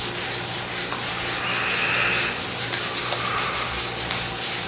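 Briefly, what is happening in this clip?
Magic: The Gathering cards sliding and rubbing against each other as a stack is thumbed through in the hands.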